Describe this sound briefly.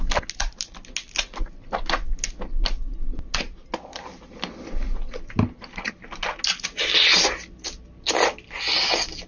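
Eating sounds from cooked king crab.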